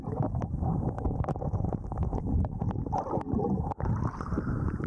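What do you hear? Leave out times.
Muffled water sloshing and bubbling picked up by a camera in the water, with many small knocks against it.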